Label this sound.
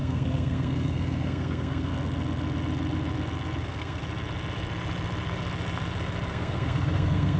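van engine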